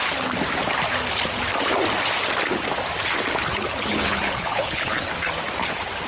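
Footsteps crunching irregularly on loose river gravel and cobbles, over a steady rushing hiss of running water.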